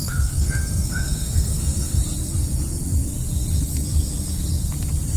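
A bird calls three times in quick succession, short calls about half a second apart, over a steady high buzz of insects.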